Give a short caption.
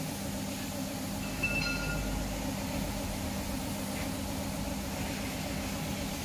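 Steady hum and even hiss of an air compressor supplying a gravity-feed spray gun during spray painting.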